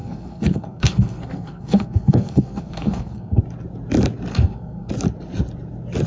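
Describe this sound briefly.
Soft slime being poked, pressed and pulled apart by hand.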